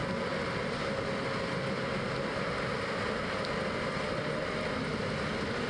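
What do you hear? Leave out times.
Car engine and road noise inside the moving car, picked up by the dashcam. It is a steady rush with a constant whine that drifts only slightly in pitch.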